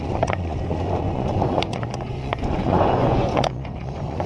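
Mountain bike riding fast over a dirt jump trail, heard from a camera on the rider: tyres rolling and scrubbing on dirt, with sharp knocks and rattles from the bike as it hits the terrain.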